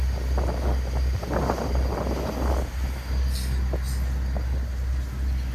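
Steady low drone of a ferry's engines, heard from its deck, with uneven noise over it in the first few seconds.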